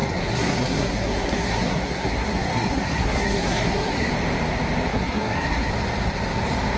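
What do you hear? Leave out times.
Petrol go-kart engines running steadily in the pit lane: a continuous loud rumble with no change in pace.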